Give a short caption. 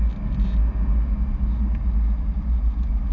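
BMW E92 M3's 4.0-litre V8 heard from inside the cabin over a heavy, steady road rumble.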